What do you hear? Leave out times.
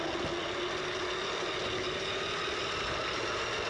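O gauge model train running along its track right by the microphone: a steady rolling rumble of wheels on rail with a hum held underneath.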